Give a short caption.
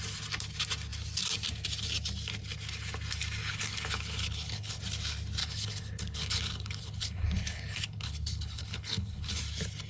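Painted paper strips rustling and scraping as they are woven over and under through the slits of a folded paper loom, with scattered small crinkles and taps from handling the paper. A steady low hum runs underneath.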